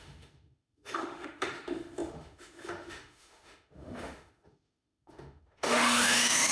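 Wooden trim being handled and positioned, with light knocks and rubbing. About five and a half seconds in, a power miter saw starts suddenly and cuts a 45-degree miter in the trim. Its motor pitch rises as it spins up, then starts to fall as it winds down near the end.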